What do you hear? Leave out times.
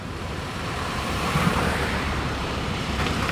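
Road traffic.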